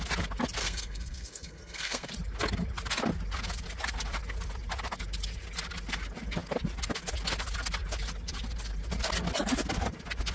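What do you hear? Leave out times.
Small objects being handled and set down on a vanity desk: scattered light knocks and clatters.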